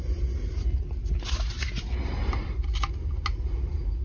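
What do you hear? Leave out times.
Small sharp clicks and scrapes of tools and metal terminal parts being handled on a battery pack during soldering work, over a low steady hum.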